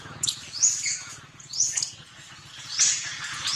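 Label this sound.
animal calls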